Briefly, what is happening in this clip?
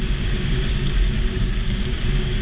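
Light aircraft engine and propeller of a homebuilt Volksplane VP-2 running steadily, heard from inside the cockpit with wind rush.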